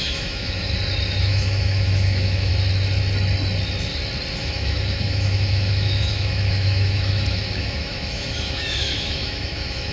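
A low, steady rumble that swells twice, like an engine or traffic, with a few faint high bird calls over it near the start and about eight and a half seconds in.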